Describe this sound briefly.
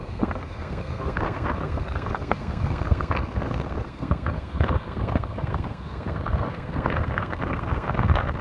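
Wind buffeting the microphone in gusts over the rush of sea water along the hull of a tanker under way, with a steady low rumble underneath.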